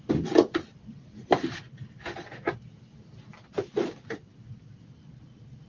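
Handling noise as a plastic gallon jug is moved on a table and tipped toward a plastic tumbler: four short bursts of knocks and rubs in the first four seconds, the first two loudest, then quiet.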